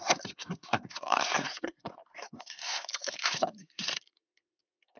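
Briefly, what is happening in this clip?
Cardboard blaster box of 2020 Topps Chrome baseball cards being torn open, with the packs pulled out.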